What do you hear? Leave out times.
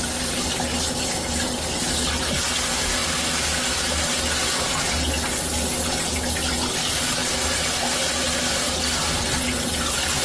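Kitchen tap running steadily into a stainless steel sink, the stream splashing over fish and hands as they are rinsed.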